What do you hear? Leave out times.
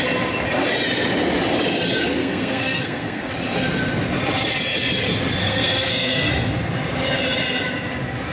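Double-stack intermodal freight train of BNSF container well cars rolling past at close range.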